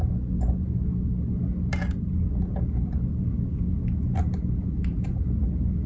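A few light, irregular clicks and ticks from hands working thread, bobbin and marabou at a fly-tying vise, over a steady low hum.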